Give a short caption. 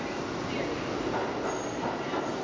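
New York City Subway R62A train pulling out of an underground station and running past, its wheels clattering over the rail joints with brief high-pitched wheel squeals.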